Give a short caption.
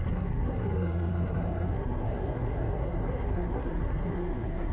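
Mitsubishi Fuso Aero Bus coach (KL-MS86MP, 2002) diesel engine running as the bus drives, heard from inside the bus: a steady low drone with a faint whine that drifts slightly in pitch, and a few light clicks.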